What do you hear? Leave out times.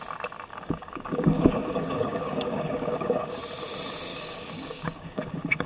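Scuba diver breathing through a regulator underwater.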